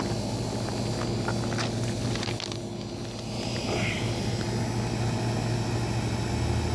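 Rounded roof-gravel stones clicking and clacking against each other a few times in the first three seconds as a stone is picked out of them, over a steady low mechanical hum.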